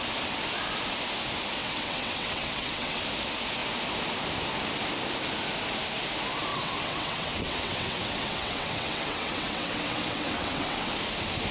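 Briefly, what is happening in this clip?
A huge flock of white-cheeked starlings chattering at an urban roost, thousands of calls merging into one steady, dense wall of high-pitched noise.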